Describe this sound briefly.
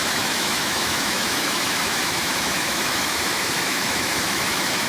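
Water pouring down a stepped stone waterfall.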